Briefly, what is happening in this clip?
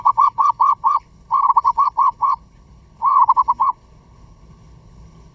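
Zebra dove cooing.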